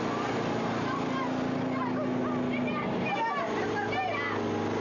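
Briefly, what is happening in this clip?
Tank engine running loudly and steadily, its pitch shifting a few times, with children's voices calling out over it.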